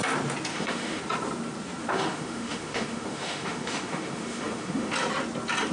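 Handwriting on an iPad's glass screen: irregular light taps and short scratchy strokes, spaced unevenly, the loudest just after the start and about five seconds in.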